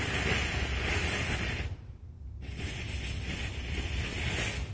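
A small pile of black-powder substitute, sulfur with a potassium chlorine-based oxidizer, burning with a steady hiss. The hiss drops out about two seconds in and picks up again as the mix burns intermittently, re-flaring like a trick birthday candle.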